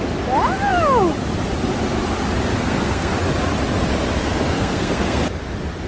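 Kaaterskill Creek rapids: fast water rushing over rock ledges, a loud, steady rushing noise. About half a second in, a person's brief exclamation rises and falls in pitch. Near the end the high hiss drops off suddenly.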